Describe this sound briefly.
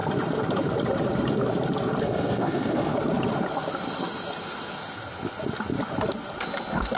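A scuba diver breathing through a regulator underwater: a short hissing inhale.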